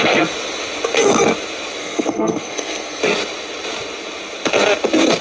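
Spirit box (ghost box) radio sweeping rapidly through stations: a steady static hiss broken by short, choppy snippets of broadcast sound, coming thicker near the end. The user listens to these fragments for spirit replies to her questions.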